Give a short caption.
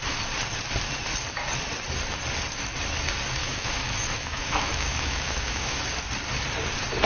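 Msemen (folded layered flatbread dough) frying in a lightly oiled pan: a steady sizzle with scattered small crackles.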